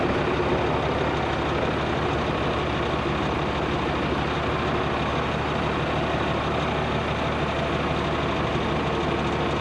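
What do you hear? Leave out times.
Diesel tractor engines running steadily in a farmyard as a front-loader tractor works loading dung into a muck spreader.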